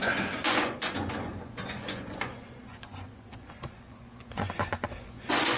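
Metal clicks and scrapes of screws being backed out of the burner mounting brackets of a gas furnace, with two louder scraping sounds, one about half a second in and one near the end.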